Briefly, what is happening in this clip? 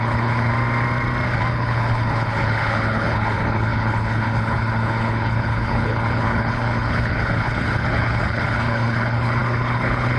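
1978 Honda GoldWing GL1000's flat-four engine running steadily while the bike is ridden along the road, its note dipping and recovering slightly a few times as the speed changes.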